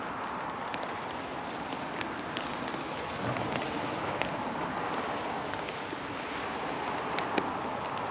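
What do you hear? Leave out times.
Steady rain falling, with many sharp drop ticks close to the microphone.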